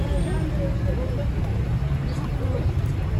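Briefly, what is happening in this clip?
City street ambience: a steady low rumble of road traffic, with faint voices of passers-by now and then.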